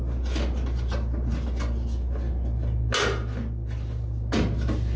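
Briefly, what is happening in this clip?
Stamped sheet-metal access cover being fitted onto the back of an electric range: light scrapes and clicks.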